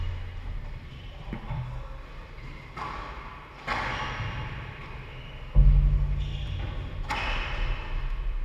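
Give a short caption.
A handful of sudden thumps and knocks at irregular intervals, echoing in a large hall.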